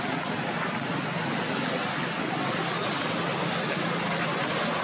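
Steady traffic noise from a nearby road, with a faint high chirp repeating roughly every two-thirds of a second over it.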